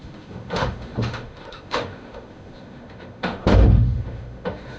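Bangs and knocks on a wooden door: a few irregular knocks, then one much heavier bang about three and a half seconds in, and a lighter knock after it.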